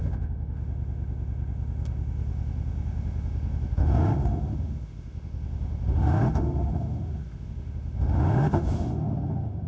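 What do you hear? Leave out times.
Porsche Panamera GTS 4.0-litre twin-turbo V8 exhaust at a steady idle in Dynamic mode, revved in sharp blips that rise and fall back to idle.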